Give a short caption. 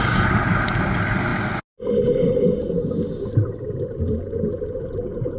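Muffled underwater ambience recorded on a dive: a steady low rumble with a hum that swells in and out.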